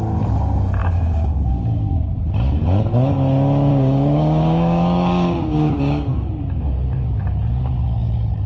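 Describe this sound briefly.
ATV engine revving through deep mud.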